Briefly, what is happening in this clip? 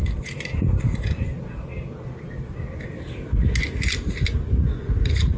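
Handling noise as a small die-cast toy truck is turned over in the hand close to a phone's microphone: scattered small clicks and dull low thumps.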